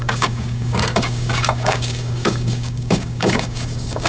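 Scattered light clicks and knocks from handling the HP OfficeJet Pro 8710's plastic paper input tray and a stack of printer paper being readied for loading, two knocks a little past halfway standing out, over a low steady hum.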